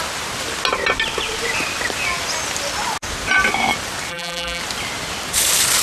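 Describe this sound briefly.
A metal griddle pan being handled and set down on a camp stove: a few metallic clinks and knocks.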